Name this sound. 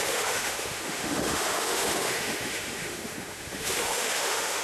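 waves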